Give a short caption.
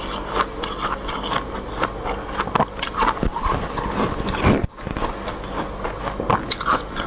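Bare fingers scraping and scooping fluffy frost off the frozen shelves of a freezer compartment, a dense, continuous run of crunching and crackling.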